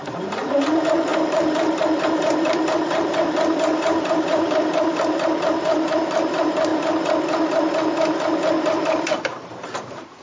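Janome domestic sewing machine stitching: the motor winds up over about a second, runs at a steady speed for about nine seconds, then stops shortly before the end.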